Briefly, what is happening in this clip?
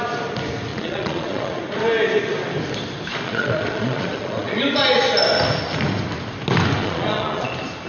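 Futsal play in a sports hall: players shouting and calling to each other, with the ball being kicked and bouncing on the wooden floor, all echoing in the hall.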